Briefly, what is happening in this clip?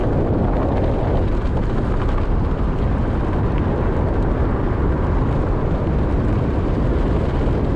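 Steady wind rumble buffeting the microphone of a camera mounted outside a moving vehicle, mixed with the vehicle's road noise on a dirt and gravel road.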